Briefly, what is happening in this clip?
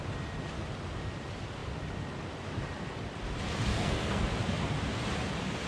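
Sea waves surging and washing against a rocky shore, rising and falling, with a few low thumps as surges strike a hollow in the rock. Wind rumbles on the microphone.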